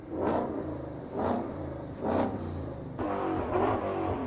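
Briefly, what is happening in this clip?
Car engine idling with about four quick throttle blips.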